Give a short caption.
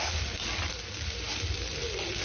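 Masala frying in a pan, with a few clinks of utensils.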